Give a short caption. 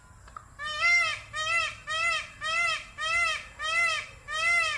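Indian peafowl calling.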